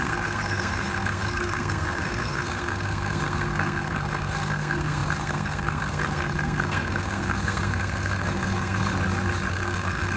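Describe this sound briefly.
16-cylinder hot-air Stirling engine model running, a steady fast mechanical whirr from its pistons, crank and spinning propeller.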